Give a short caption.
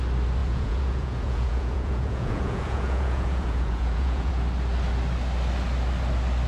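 Bass boat's outboard motor running steadily at speed, with the rush of the wake and water along the hull.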